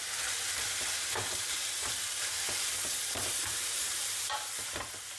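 Chopped vegetables (capsicum, carrot, cabbage and onion) sizzling in hot oil while being stirred, with the stirring utensil knocking and scraping against the pan about twice a second.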